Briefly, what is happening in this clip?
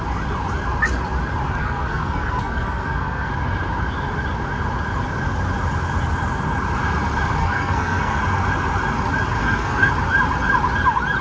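Emergency vehicle siren in city traffic: a fast yelp that grows louder.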